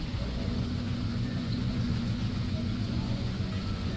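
A vehicle engine idling nearby with a steady low hum, over a haze of street noise.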